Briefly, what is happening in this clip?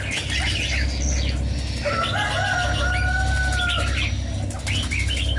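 Aviary birds chirping and twittering continuously, with wing flutters.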